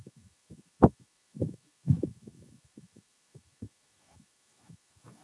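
Scattered dull thumps and knocks over a faint low hum, picked up by an open microphone on a video call; the sharpest knock comes about half a second in, followed by two clusters of thuds.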